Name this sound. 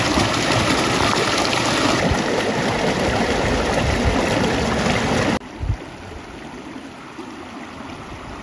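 stream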